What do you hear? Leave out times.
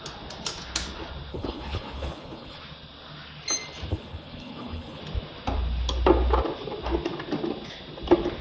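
Hands working inside a stripped VW Polo rear door, handling its plastic and metal parts: irregular clicks, knocks and rattles.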